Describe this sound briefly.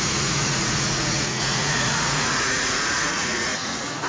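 Several three-wheeler ATC engines racing on a dirt track, their pitch rising and falling repeatedly as the riders rev through corners and jumps.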